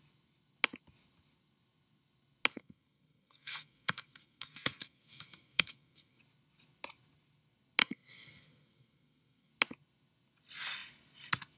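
Computer keyboard typing and mouse clicks in irregular short runs, as circle diameters are entered in a CAD sketch.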